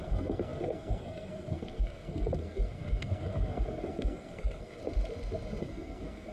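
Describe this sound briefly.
Underwater sound picked up through a GoPro Hero 3+ Black's waterproof housing.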